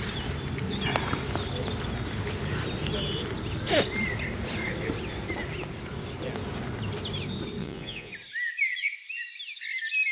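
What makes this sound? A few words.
birdsong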